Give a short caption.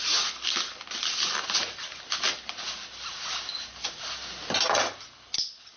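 Stiff brown kraft paper rustling and crackling as it is smoothed and rolled by hand into a tube, with many sharp crackles and taps. It is busiest through the first two-thirds, with brief quiet gaps later on.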